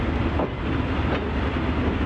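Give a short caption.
Train of wooden-bodied passenger carriages rolling past, a steady rumble of wheels on rail with a few sharp clicks over rail joints.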